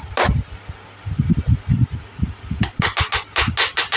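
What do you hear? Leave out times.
Small plastic toy cookware (a miniature pot and its lid) clicking and tapping against each other and the tabletop as they are handled and set down.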